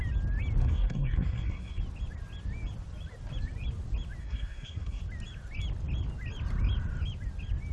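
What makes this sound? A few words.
waterbirds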